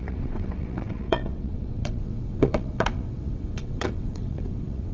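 A handful of short, sharp clicks and knocks at uneven intervals over a low steady room hum.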